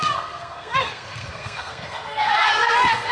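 Volleyball rally in an indoor arena: players' short calls echo around the hall, with a few sharp knocks of the ball being hit.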